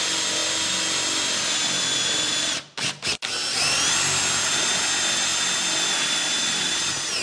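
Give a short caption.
Cordless drill boring into plywood.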